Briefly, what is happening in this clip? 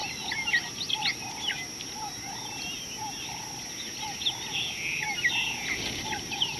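Wild birds chirping and calling.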